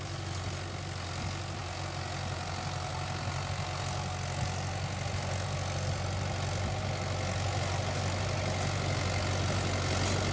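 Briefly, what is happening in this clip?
Mahindra 415 DI SP Plus tractor's diesel engine running steadily under load while it pulls a rotavator through the field.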